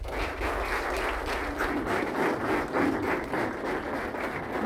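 A group of people applauding: dense, loud clapping that stops near the end.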